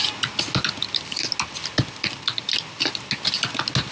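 Typing on a computer keyboard: a quick, uneven run of key clicks, with one harder keystroke near the end.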